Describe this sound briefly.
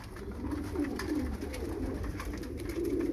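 A flock of racing pigeons cooing, low coos following one another and overlapping.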